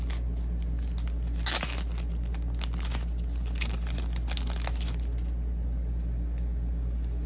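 Clear plastic card bag crinkling and its sealed flap tearing open as it is pulled apart, with a loud rip about one and a half seconds in and lighter crinkles for a few seconds after. A steady low hum runs underneath.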